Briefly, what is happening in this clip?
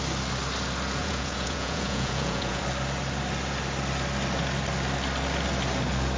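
John Deere 3720 compact tractor's three-cylinder diesel engine running steadily under load while driving a Fehrenbach Bingo 1.60 flail mower, its spinning rotor chopping tall grass with a steady hiss over the engine.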